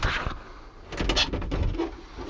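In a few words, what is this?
plastic fittings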